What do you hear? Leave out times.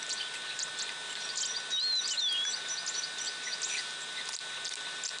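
Honey badger chewing and crunching a snake carcass.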